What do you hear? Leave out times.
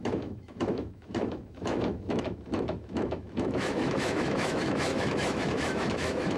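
Old water-driven sawmill starting up as its water supply is opened: separate wooden knocks that come faster and faster.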